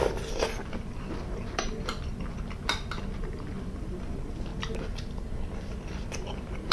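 Close-miked eating: chewing and mouth sounds, with metal cutlery clicking sharply against the plate and bowl a few times.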